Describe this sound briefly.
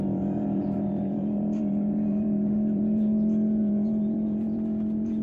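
Race car engine running at a steady high note.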